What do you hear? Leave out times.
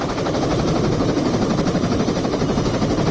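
CH-46E tandem-rotor helicopter spinning up on the ground: its turboshaft engines whine, several tones rising in pitch as they accelerate.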